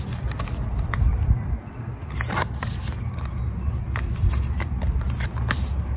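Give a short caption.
Tarot cards being flipped through one at a time in the hands, giving light scattered flicks and rustles of card sliding on card over a steady low rumble.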